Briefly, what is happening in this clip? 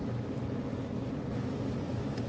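Refrigeration vacuum pump running with a steady drone while evacuating an air-conditioning system, with a few light clicks from handling the pump.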